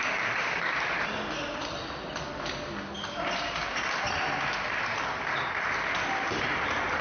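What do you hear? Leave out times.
Table tennis ball clicking sharply off bats and table during rallies, a quick irregular series of light pings that echo in a large hall.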